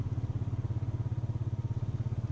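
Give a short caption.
ATV engine running steadily at low speed as the quad wades through deep water, with water sloshing and splashing around it.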